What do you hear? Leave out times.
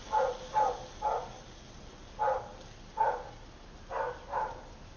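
A dog barking repeatedly: about nine short, sharp barks at uneven intervals.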